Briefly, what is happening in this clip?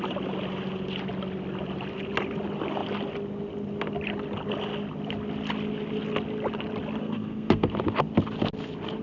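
Choppy wake waves slapping and washing against a sea kayak's hull and deck.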